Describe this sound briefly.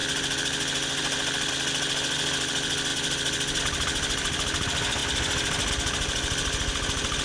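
Helicopter engine and rotor, heard from inside the cabin: a steady drone with a constant low hum.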